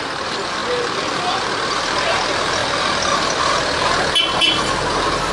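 Steady outdoor street noise of road traffic, with a vehicle horn giving two quick toots about four seconds in.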